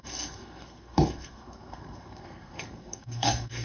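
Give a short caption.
A palette knife clicking and tapping against the palette while mixing thick paint: one sharp click.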